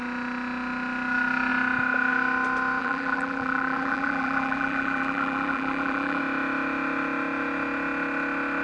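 Muller-type magnet motor running under its pulsed driver coils, a steady hum made of several fixed tones. About a second in it grows louder as the input voltage to the driver coils is raised, then settles and holds steady.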